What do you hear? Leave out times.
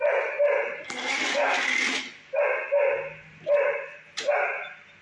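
A dog barking: about a dozen barks in pairs and short runs.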